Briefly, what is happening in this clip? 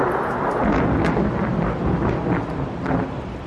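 Thunder rumbling.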